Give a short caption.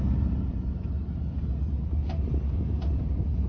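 Motor vehicle driving, a steady low rumble of engine and road noise.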